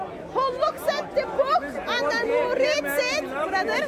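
Speech only: people talking, with voices at times overlapping.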